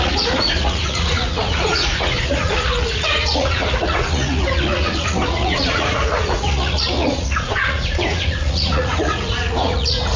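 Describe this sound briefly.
A flock of domestic chickens, hens, roosters and chicks, clucking and calling steadily as they crowd in to feed, with short sharp ticks scattered throughout.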